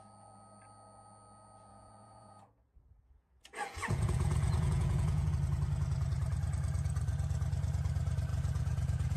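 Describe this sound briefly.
Yamaha XVS 950 Midnight Star's air-cooled V-twin being started.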